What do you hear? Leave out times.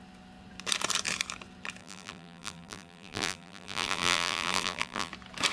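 Crinkling of a plastic pouch of dried seasoned seaweed flakes as it is handled and shaken out.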